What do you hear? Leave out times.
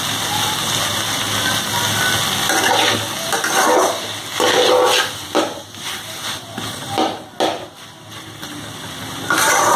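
Soya chunks and potato pieces sizzling in oil in a metal kadai as the spiced masala is fried down.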